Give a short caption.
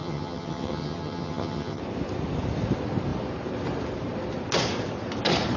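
BMX bike coming off concrete steps and landing hard.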